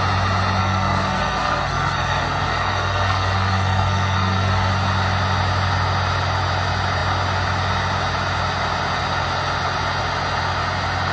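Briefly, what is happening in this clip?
Handheld electric heat gun running steadily, its fan motor humming and blowing hot air, the low hum growing louder and softer now and then.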